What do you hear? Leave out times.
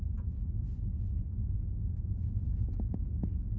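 Steady low rumble of a car driving on an unpaved dirt road, heard from inside the cabin: tyre and road noise.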